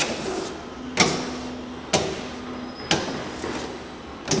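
A Triumph razor window scraper worked against window glass. Five sharp clicks come about once a second, each trailing off over about half a second.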